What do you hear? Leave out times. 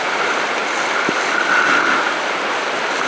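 Sea water rushing and splashing along the wooden hull of a sailing schooner under way, with wind, as a steady wash.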